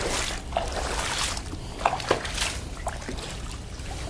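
Shallow water trickling and lapping across a flooded tiled terrace, ponded to cure freshly filled tile joints, with a few small splashes scattered through it over a low steady rumble.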